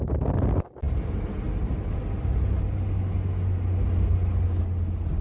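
Wind buffeting the microphone for about a second, then a cut to steady engine and road noise inside a moving Peugeot 405's cabin.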